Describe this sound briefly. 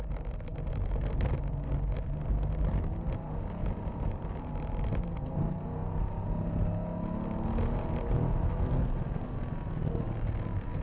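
Porsche 911 SC's air-cooled flat-six heard from inside the cabin, revving up and down through the gears with its pitch rising and falling.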